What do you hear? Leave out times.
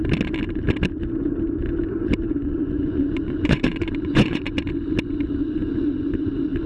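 Riding noise picked up by a bike-mounted camera: a steady hum with rattles and knocks as the mount shakes over the road.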